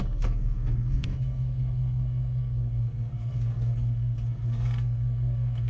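Engine of a 1987 Chevrolet squarebody pickup running at a steady idle: an even low rumble with no revving.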